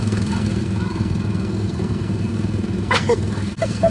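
Small engine of a theme-park ride car running steadily as the car drives along its track, with a short shout about three seconds in.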